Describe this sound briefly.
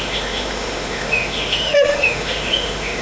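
Birds calling.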